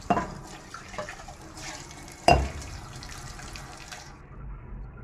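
Tap water running and splashing into a sink while a steel drinking glass is rinsed under the stream, with a sharp knock about two and a half seconds in.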